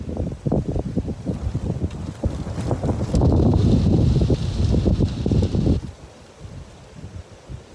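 Wind buffeting the microphone in irregular low rumbling gusts. The gusts are strongest from about three to five and a half seconds in, then drop away abruptly.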